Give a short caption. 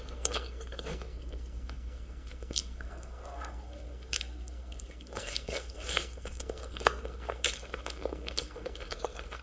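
Close-miked eating sounds: wet chewing and biting with many sharp mouth clicks and crunches, as biryani rice and a curry-soaked chicken drumstick are eaten by hand.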